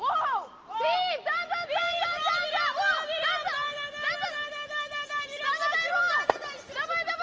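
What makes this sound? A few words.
curlers shouting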